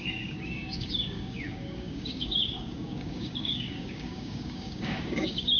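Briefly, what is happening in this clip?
Birds calling in the background.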